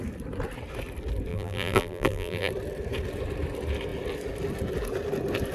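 Longboard wheels rolling over asphalt: a steady rumble with a few sharp clicks, the loudest about one and a half seconds in.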